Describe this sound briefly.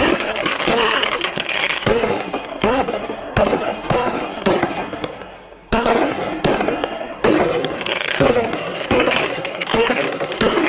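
A 64-shot 0.8-inch fireworks cake firing.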